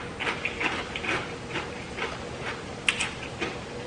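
Crunchy potato chips chewed close to the microphone: a run of quick, irregular crackles that thins out toward the end.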